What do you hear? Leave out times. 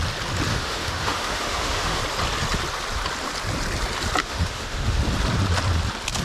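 Water rushing and splashing through a breach torn in a beaver dam, a steady hiss of flow. A gusting low rumble of wind on the microphone comes and goes, with a few sharp clicks.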